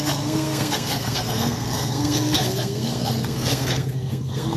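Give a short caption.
Small electric motor and gearbox of an RC tractor whining as it drives and pulls a plough through soil, the pitch wavering up and down with throttle and load.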